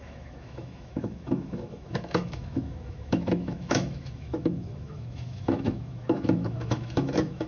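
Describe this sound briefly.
Irregular clicks and knocks of plastic toilet-cistern flush fittings being handled and fitted, over a low steady hum.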